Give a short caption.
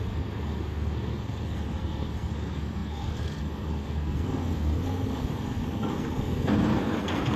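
Diesel engines of loaded tipper trucks running, a steady low drone.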